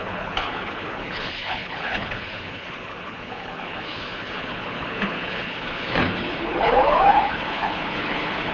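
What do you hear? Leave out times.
Steady mechanical running noise of a rotor balancing machine.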